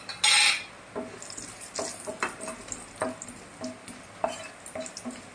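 Spatula stirring whole spices in hot oil in a nonstick frying pan: repeated short scrapes and taps on the pan over a faint sizzle. A short loud burst comes about half a second in.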